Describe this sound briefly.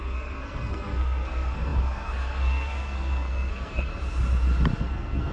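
Steady low rumble of a heavy vehicle running.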